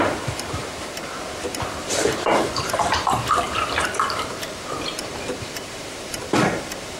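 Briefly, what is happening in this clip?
Several clinks and knocks of small hard objects, clock parts and glass, being handled on a table.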